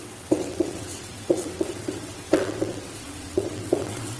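Marker pen writing on a whiteboard: short, faint strokes coming in small bunches about once a second.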